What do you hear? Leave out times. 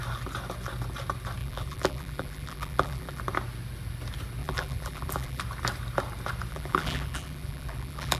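Hands kneading sticky glue-and-borax slime in a bowl: irregular wet clicks, crackles and squelches, over a steady low background hum.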